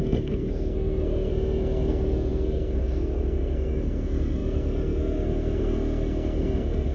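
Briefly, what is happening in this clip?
Engine of a vehicle towing a sled over snow, running steadily at travel speed with an unchanging pitch and a low rumble.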